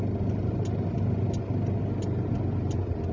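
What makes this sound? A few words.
car engine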